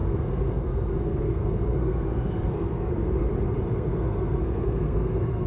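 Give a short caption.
Steady cabin noise of an Airbus A220-300 climbing after takeoff: the drone of its Pratt & Whitney PW1500G geared turbofan engines and rushing airflow, heard from inside the cabin.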